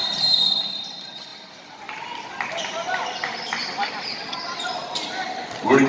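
A referee's whistle sounds one steady blast of about a second and a half to call a foul, followed by voices and crowd chatter in a large gym.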